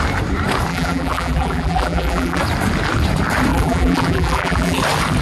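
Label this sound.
footsteps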